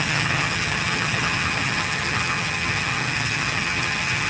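Food processor running steadily with a high whine, its blade chopping raw beetroot in the bowl.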